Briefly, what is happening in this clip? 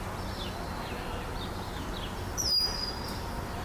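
Outdoor ambience: birds chirping faintly throughout.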